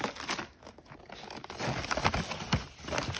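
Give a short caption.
Crinkling and rustling of grocery packaging and a reusable shopping bag as items are handled and set down, with a few short knocks.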